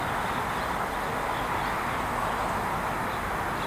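Steady background hum of road traffic, even in level throughout, with a few faint high chirps.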